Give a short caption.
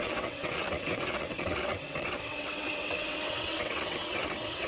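Electric hand mixer running steadily, its twin beaters whipping a thick cream cheese and sugar mixture in a bowl: a constant motor whine with a fast, rough churning texture.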